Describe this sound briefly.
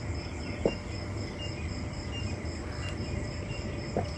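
Insects chirping steadily in a high, evenly pulsing trill, with a few faint brief knocks.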